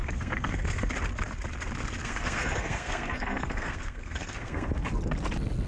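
Polygon Siskiu N9 enduro mountain bike descending a dirt singletrack at speed: tyres running over loose ground with a steady stream of clicks and knocks from the chain and bike over bumps, and wind rumbling on the microphone.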